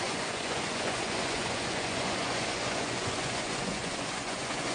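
Heavy thunderstorm rain falling steadily on a tunnel tent's fabric, heard from inside the tent as a dense, even hiss.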